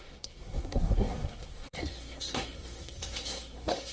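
Short clicks, knocks and rustles of gear being handled: a full-face helmet being pulled on, then a mountain bike being mounted after a cut about two seconds in.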